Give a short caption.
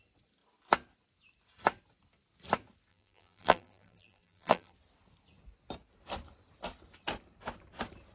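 Bamboo shoots being chopped with a blade.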